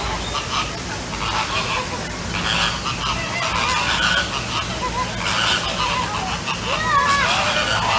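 Waterbirds honking: a few goose-like calls, each rising then falling in pitch, the clearest pair near the end, over a busy background of other bird calls.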